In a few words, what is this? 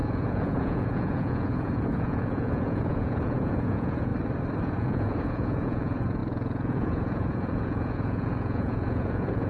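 ATV engine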